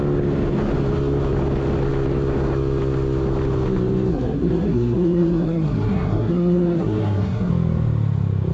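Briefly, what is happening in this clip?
Yamaha R15M's single-cylinder engine, revs falling as the bike slows.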